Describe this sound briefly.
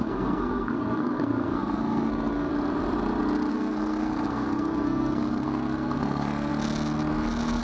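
Datsun 510 race car's engine heard from inside the cockpit under racing load, its note rising and falling repeatedly as the revs climb and drop.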